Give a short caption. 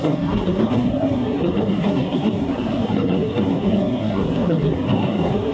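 Running noise of a JR Kyushu 787-series electric express train, heard from inside a passenger car: a steady rumble of the wheels on the rails at speed.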